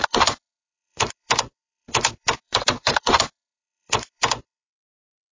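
Keyboard typing: a quick, irregular run of sharp keystroke clicks in short bursts, stopping a little before 5 seconds in.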